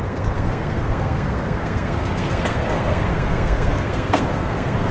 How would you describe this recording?
hilltop, wind SW 38 km/h, ZOOM F1, XYH-6 cap, Cerro Sombrero was founded in 1958 as a residential and services centre for the national Petroleum Company (ENAP) in Tierra del Fuego.